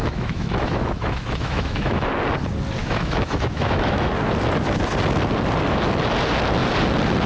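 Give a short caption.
Wind buffeting a helmet-mounted camera's microphone on a downhill mountain bike at speed, over the noise of knobby tyres on a dirt and gravel trail. The bike rattles and knocks over bumps throughout.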